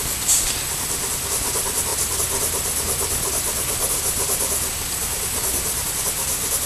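Pencil shading on drawing paper: faint, quick, repeated scratching strokes over a steady background hiss and low hum.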